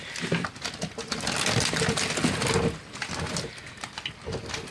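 Keep nets full of freshly caught tilapia being handled: irregular taps, slaps and rustles of the net mesh and wet fish, louder in the first three seconds.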